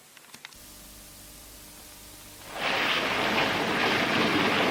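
Soundtrack noise of an old black-and-white TV commercial. A low steady hum comes in about a second in, then a loud, even hiss swells up just under three seconds in and holds.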